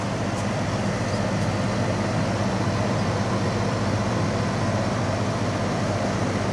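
A steady low mechanical hum, unchanging in level.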